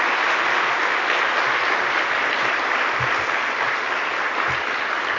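Audience applauding steadily at the close of a speech, many people clapping at an even level.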